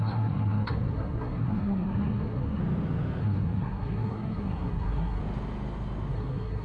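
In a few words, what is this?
metal clinks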